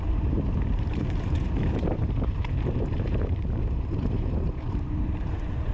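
Wind buffeting a GoPro Hero5 Session's microphone as a mountain bike rolls fast down a gravel road, a steady heavy rumble with frequent short clicks and rattles from the tyres and bike over loose stones.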